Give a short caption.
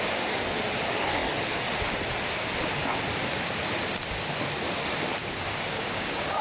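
Steady rush of water from a small forest waterfall and stream.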